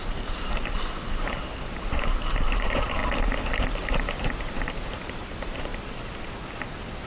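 Spinning reel's drag ticking rapidly and irregularly for about two and a half seconds as a dolphin mouthing the live bait pulls line against the heavily set drag. Under it is a low rumble of wind on the microphone.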